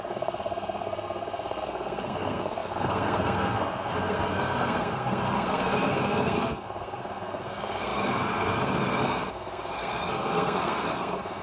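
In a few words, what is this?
wood lathe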